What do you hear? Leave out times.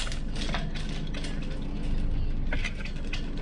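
Sailboat rigging hardware on a Hobie Cat 16 catamaran's mast clicking and clinking as its lines and fittings are handled.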